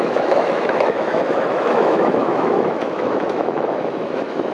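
Steady running noise of a small open-car park train moving along its track, heard from one of its passenger cars, mixed with wind on the microphone.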